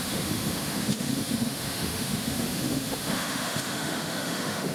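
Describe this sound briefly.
A train running, a continuous loud rumble and hiss with faint clicks.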